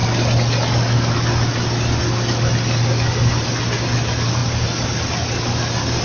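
Steady low hum of a running electric motor on wastewater treatment equipment, with an even rushing noise over it.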